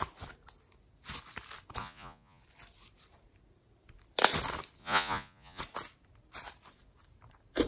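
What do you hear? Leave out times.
Glossy slime being squeezed and worked by hand, giving irregular sticky clicks and small wet pops, with a few louder crackling stretches.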